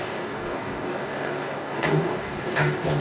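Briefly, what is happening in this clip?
Small, irregular clicks and taps of the Operation game's metal tweezers against its plastic board as a piece is worked out of its slot, about eight in all.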